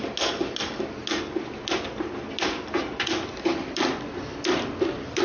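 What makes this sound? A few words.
hydraulic pump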